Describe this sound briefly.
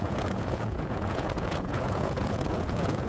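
Steady, loud wind noise on the microphone of a camera riding on a moving motorcycle, over the bike's engine and road noise.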